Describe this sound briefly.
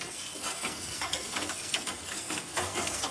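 Automatic motor-holder assembly machine running: a steady clatter of clicks and knocks from its pneumatic actuators and parts handling.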